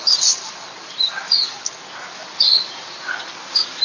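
Birds chirping: short high chirps repeating at irregular intervals over a faint steady hiss.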